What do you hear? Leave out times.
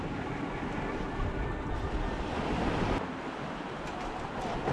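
Wind rushing over the microphone while riding, mixed with surf breaking along the shore.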